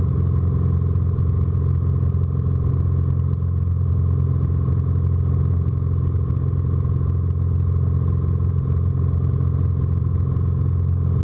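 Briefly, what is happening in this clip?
Socata Rallye 235's six-cylinder 235 hp boxer engine and propeller running steadily under load, heard inside the cockpit, as the plane takes off and climbs with a glider in tow.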